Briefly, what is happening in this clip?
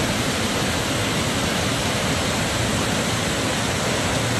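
Sol Duc waterfall plunging into a narrow rock gorge: a steady, unbroken rush of falling water.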